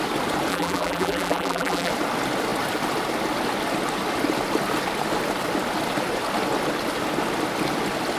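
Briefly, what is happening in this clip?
A small creek running steadily, water trickling and splashing over rocks in a little cascade into a pool.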